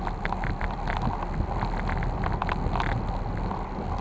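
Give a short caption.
City bike rolling along town streets, heard through a handlebar-mounted action camera: steady tyre and rolling noise with rattling and clattering over bumps in the pavement.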